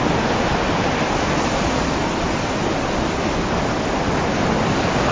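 Ocean surf washing onto a beach: a steady rushing wash of waves that swells slightly near the end.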